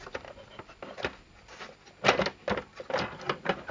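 Hard plastic parts of a wind-up radio's case and winding-mechanism housing clicking and knocking as they are handled and worked loose by hand. A string of sharp clicks, sparse at first and coming thick and fast from about two seconds in.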